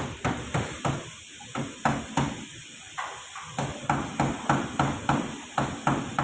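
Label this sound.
hammer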